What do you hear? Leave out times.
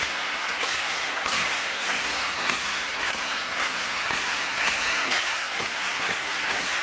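A crowd of spectators in a sports hall clapping without a break: a dense run of sharp claps.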